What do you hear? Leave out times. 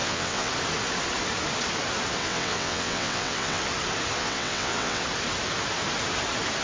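Steady heavy rain falling: an even hiss of rainfall with scattered drop ticks.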